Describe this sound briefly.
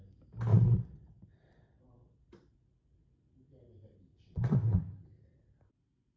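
Bread machine punching down the rising dough: a click.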